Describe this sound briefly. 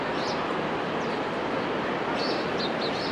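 Steady rushing of the Bhagirathi (upper Ganga) river, with small birds chirping on and off.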